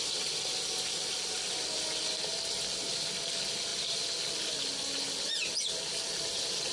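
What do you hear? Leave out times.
Chicken pieces sizzling in hot oil in an aluminium pot, with a metal spatula scraping and clicking against the pot as they are stirred.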